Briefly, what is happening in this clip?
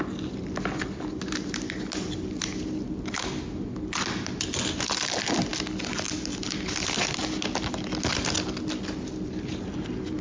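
Foil wrapper of a Panini Select baseball card pack being torn open and crinkled, with scattered light clicks of cards being handled.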